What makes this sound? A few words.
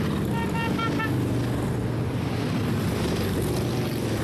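motorcycles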